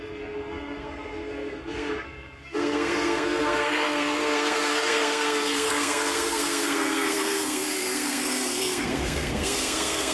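Union Pacific 4014 'Big Boy' steam locomotive's chime whistle blowing long, loud blasts as it approaches, with a brief break about one and a half seconds in before it comes back much louder. The tone sags a little near the end of the blast. About eight and a half seconds in, the whistle stops and a heavy low rumble of the locomotive and tenders rolling past takes over.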